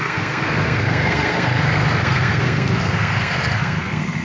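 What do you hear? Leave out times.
An engine running steadily.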